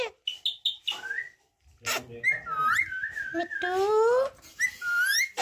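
Rose-ringed (Indian ringneck) parakeet whistling and calling: a string of short notes that rise and fall in pitch, with a longer wavering whistle about halfway through. A brief rustle near the end.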